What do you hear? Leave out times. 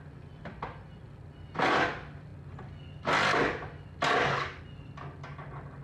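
Tool work on the stripped front end of a Dodge Charger.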